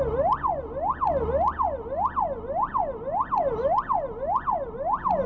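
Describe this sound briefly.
Ambulance siren sounding from the vehicle's own roof, heard from inside the cab.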